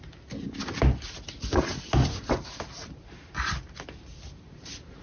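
Thick planner pages and a laminated monthly divider being turned and pressed flat in a ring binder: a few soft paper rustles and light taps, the sharpest about a second in and around two seconds in.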